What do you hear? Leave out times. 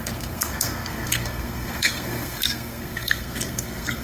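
Chewing gum close to the microphone: wet, sticky clicks and smacks at irregular intervals, over a steady low hum.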